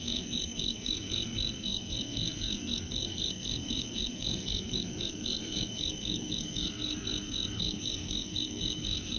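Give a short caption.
Night insect chorus.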